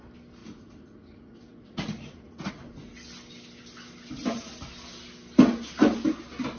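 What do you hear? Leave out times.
Water running from a tap with dishes and utensils clattering.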